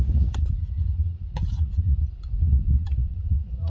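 Spoons clicking against plates a few times as two people eat, over a steady low rumble.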